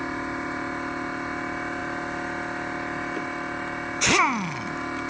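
Pneumatic impact wrench triggered twice in short bursts about a second apart, spinning freely with a rush of air and winding down in pitch each time. Under it an air compressor runs steadily, filling its tank.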